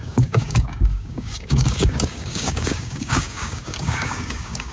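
Irregular knocks and clicks from hands working in the wiring under a car's dashboard and handling the phone, the sharpest about half a second in.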